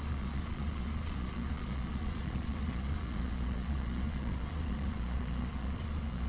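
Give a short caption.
Steady low rumble of idling route minibuses and road traffic.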